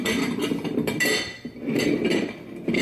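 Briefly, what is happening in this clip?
Glass jars and their metal lids knocking, rolling and clinking on a hardwood floor as a baby handles them.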